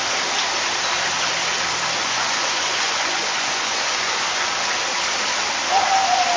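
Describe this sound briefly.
Steady outdoor rushing hiss with a few short bird calls.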